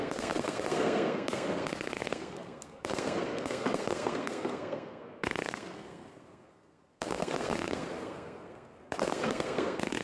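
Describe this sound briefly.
Broekhoff Magnum W-Triple Layer firework battery firing salvo after salvo.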